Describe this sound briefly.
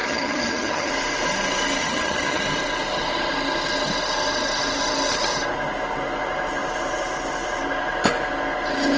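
Wood lathe running with a steady hum while a handheld turning tool cuts a spinning wooden rolling-pin blank with a continuous rasping scrape.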